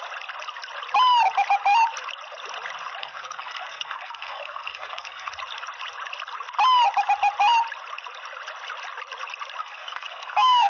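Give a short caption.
Bangkok perkutut (zebra dove) cooing.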